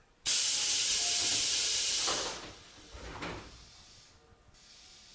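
Compressed air from a Tobu 800-series electric train's air system: a sudden loud hiss about half a second in, lasting about two seconds, then two dull knocks as it dies away.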